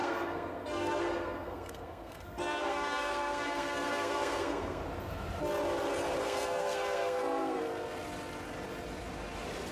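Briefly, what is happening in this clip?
Union Pacific diesel freight locomotives' multi-chime air horn sounding several long blasts as the train approaches.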